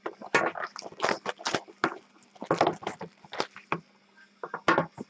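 Cardboard trading card boxes being handled and opened by hand: an irregular run of short taps, knocks and crinkles of cardboard and wrapping.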